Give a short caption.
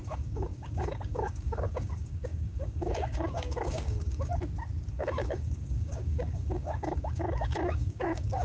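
Natal spurfowl pecking seed from a plastic bottle feeder: many rapid, irregular light taps and clicks of beaks on plastic and seed, in clusters with short pauses.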